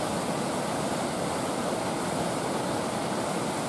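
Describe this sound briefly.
Whitewater river rapids rushing, a steady, even wash of water noise.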